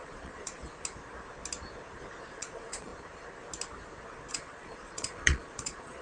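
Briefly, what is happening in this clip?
Computer mouse clicking at irregular intervals, quiet single clicks with a few louder knocks among them.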